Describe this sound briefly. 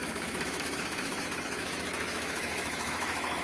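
Wired-remote toy excavator's small electric motors and plastic gearboxes buzzing and rattling steadily as the arm digs and swings.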